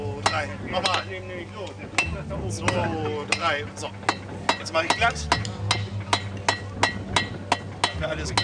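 Blacksmith's hand hammer striking a small iron rod held in tongs on an anvil: a run of sharp, ringing metal-on-metal blows. They are sparse at first and become a steady beat of about four blows a second from the middle on.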